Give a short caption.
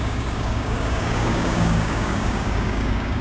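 Town street ambience: road traffic passing with a steady low rumble.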